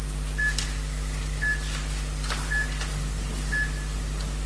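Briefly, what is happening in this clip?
Interval timer on a phone beeping a countdown.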